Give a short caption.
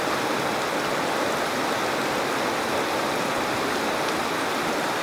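Steady rushing of a river running over rocks.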